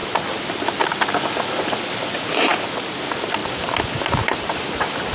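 A foil pie-plate leech trap handled and turned in the hands, giving scattered sharp clicks and crinkles. There is one short rustle about halfway through and a few louder clicks soon after.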